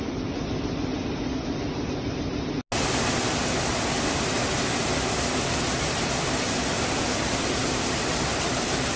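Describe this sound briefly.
Steady loud machinery noise of a factory workshop floor.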